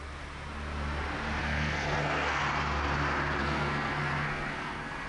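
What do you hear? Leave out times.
A car passing by.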